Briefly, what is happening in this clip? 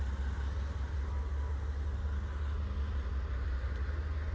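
Two CSX diesel freight locomotives passing at slow speed, their engines making a steady deep rumble.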